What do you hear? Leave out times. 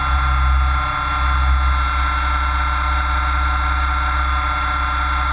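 Mikado Logo 600SX electric radio-controlled helicopter in flight, heard from a camera bolted to its frame. A steady, high motor-and-gear whine runs over the low beat of the rotor and rushing air.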